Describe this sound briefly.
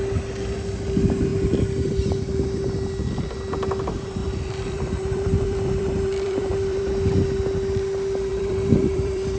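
Electric RC rock crawler's motor and drivetrain running as it crawls over rock: a steady whine with irregular low rumbles and knocks from the tyres and chassis on the rock.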